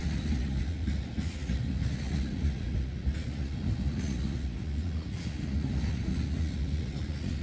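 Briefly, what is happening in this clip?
Freight train of tank cars rolling past: a steady low rumble with the wheels clicking over rail joints.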